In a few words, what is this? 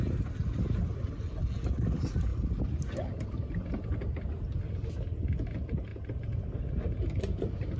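wind and water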